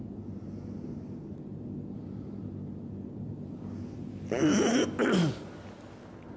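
Steady low hum under a silent pause, then a man coughing or clearing his throat twice in quick succession about four and a half seconds in.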